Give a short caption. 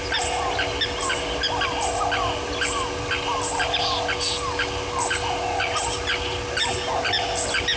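A chorus of wild animal calls at a waterhole.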